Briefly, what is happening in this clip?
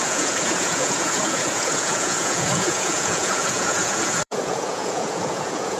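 River rapids.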